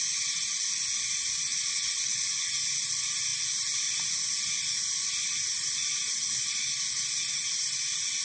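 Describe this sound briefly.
Steady high-pitched chorus of forest insects, an even buzzing hiss that never pauses.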